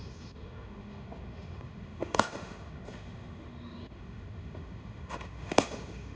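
New leather cricket ball struck by a willow bat twice, about three seconds apart. Each loud crack comes a fraction of a second after a softer knock as the ball pitches on the turf, and the second crack is the louder.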